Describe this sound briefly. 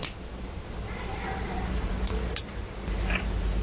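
LEGO Technic plastic pins and connectors being handled and pressed together by hand, giving sharp, separate plastic clicks at irregular intervals, about a dozen in all.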